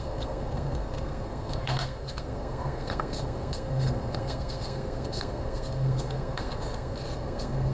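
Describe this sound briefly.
A square sheet of origami paper handled and folded by hand: irregular crinkling and rustling with sharp clicks as creases are pressed.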